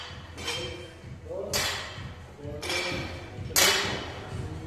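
Light barbells being set down on a rubber gym floor during deadlift reps, each touch-down a sharp metallic clank with a short ring, coming about once a second from two lifters. Voices in the background.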